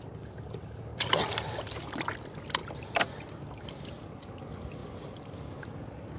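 Small fishing boat on the river: a steady low rumble, with a loud burst of noise about a second in and two sharp knocks a second or two later.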